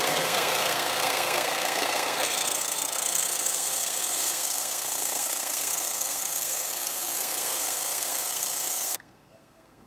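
Belt sander running with an epoxy-putty-filled aluminium ring pressed against the belt, grinding off the excess putty; the grinding hiss grows harsher and higher about two and a half seconds in. The sound cuts off abruptly near the end.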